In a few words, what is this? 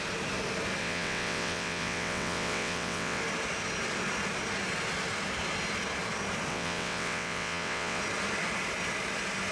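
jet engine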